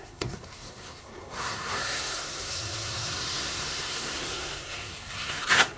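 A plastic paint shield is drawn down a wall through wet drywall joint compound under heavy outward pressure. It makes a steady scraping rub for about three seconds, and a click follows near the end.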